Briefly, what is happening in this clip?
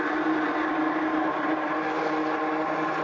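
Handheld immersion blender running steadily with a constant motor whine, its blade churning a liquid shake mix in a tall container.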